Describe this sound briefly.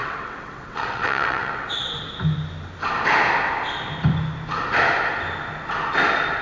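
Squash rally.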